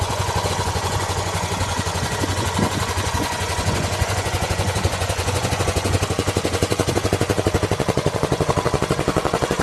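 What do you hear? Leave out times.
Yamaha XT500's single-cylinder four-stroke engine idling steadily with an even pulse.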